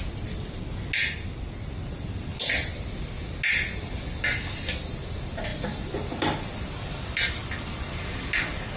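Whole spices frying in a little hot oil in an aluminium kadai, giving sharp, irregular pops and ticks about once a second. The loudest come a little after two and three seconds in.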